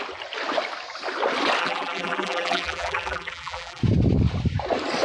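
Shallow creek water splashing and trickling as someone wades through it, with a loud low rumble lasting under a second near the end.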